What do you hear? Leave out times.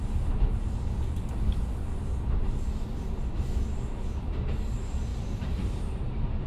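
JR Kyushu KiHa 125 diesel railcar running, heard from inside the car. Its Niigata Tekko DMF13HZ engine and the wheels on the rails make a steady low drone, with scattered clicks from the track.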